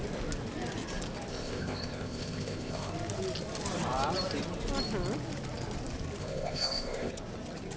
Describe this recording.
The seller screams:Ice cream! Ice creme! And two year old Franca askes for ice cream only an instant later, even though she does not speak nor understand spanish. Is she bored? asks my cousin. No, she just wants ice- cream.